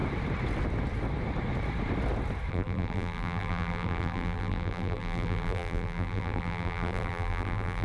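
Steady wind noise buffeting the microphone of a camera on a road bike moving at about 24 mph, mixed with the rolling noise of tyres on asphalt.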